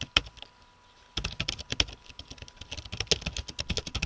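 Typing on a computer keyboard: a few keystrokes, a pause of about a second, then a fast, continuous run of keystrokes.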